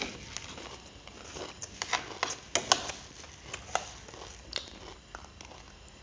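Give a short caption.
Spoons and forks clinking and scraping on plates, with chewing, in irregular short clicks as two people eat rice and grilled pork.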